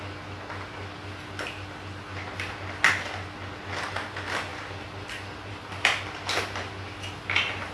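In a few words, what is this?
building blocks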